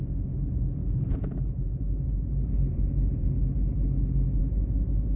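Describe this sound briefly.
Truck engine and road noise heard from inside the cab while driving: a steady low drone with a constant engine tone.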